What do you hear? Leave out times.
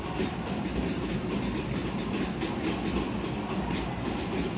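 Echoing basketball-arena noise: a steady hubbub and low rumble from the hall, with scattered sharp knocks of the ball bouncing on the hardwood court.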